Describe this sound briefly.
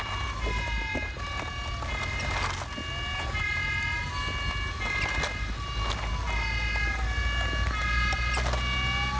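Emergency-vehicle sirens.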